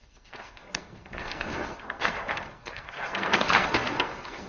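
Large sheet of chart paper rustling as a flip-chart page is lifted and turned over, loudest about three and a half seconds in.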